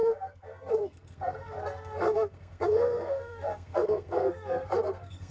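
Treeing walker coonhounds baying: a run of short barks and longer drawn-out bawls, one after another.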